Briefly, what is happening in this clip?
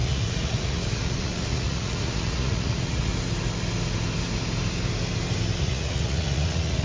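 Cabin drone of a 1978 Piper Archer's four-cylinder Lycoming engine and propeller in flight, heard inside the cockpit: a steady, unbroken hum with a constant pitch.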